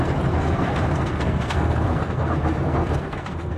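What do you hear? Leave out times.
A 1912 tram rolling slowly over depot track and points: a steady running rumble with frequent clicks and knocks from the wheels on the rail joints and switches.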